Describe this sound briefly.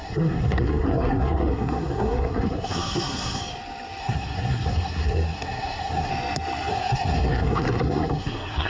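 Scuba diver breathing through a regulator underwater.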